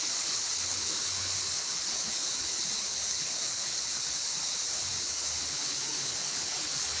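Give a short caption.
Waterfall rushing steadily, a constant hiss of falling water with no let-up.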